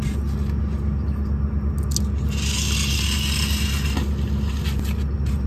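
Casting a catfish rig with a rod and reel: a click, then line hissing off the reel spool for about a second and a half. A steady low motor hum runs underneath.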